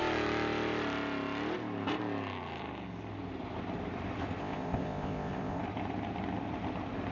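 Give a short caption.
Gas V8 engine of a 4x4 Ford pickup pulling truck running at full throttle under sled load.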